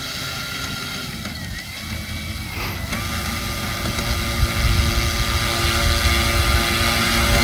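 Electric motor and propeller of a Hangar 9 Cub RC model plane taxiing on grass: a whine of several steady tones that rises in pitch about two and a half seconds in as throttle is added, then holds steady and grows louder as the plane comes closer.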